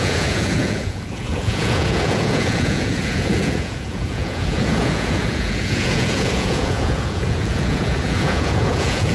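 Small waves breaking and washing up a sandy beach, swelling and falling back every couple of seconds, with wind rumbling on the microphone.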